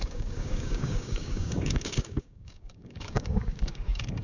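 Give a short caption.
Mountain bike riding fast down a dirt trail: a heavy rumble of tyres and wind on the camera microphone, with constant clattering from the bike over bumps.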